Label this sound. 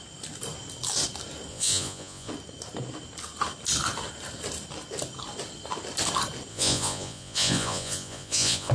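chewing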